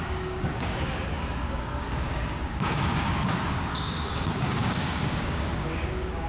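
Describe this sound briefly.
Volleyballs being hit and bouncing on the court floor of a large gym.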